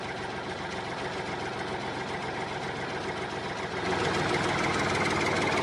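Tractor engine idling with a steady chugging run, getting louder about three and a half seconds in.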